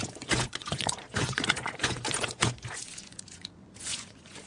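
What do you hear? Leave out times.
Hands squeezing and kneading slime: dense, irregular wet clicks, pops and squelches as the sticky slime is pressed, folded and pulled apart.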